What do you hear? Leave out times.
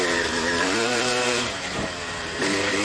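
Suzuki RM250 two-stroke single-cylinder dirt bike engine heard from on board while riding, its note rising and falling with the throttle several times.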